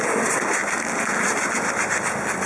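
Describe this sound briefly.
A kitten purring faintly while being stroked.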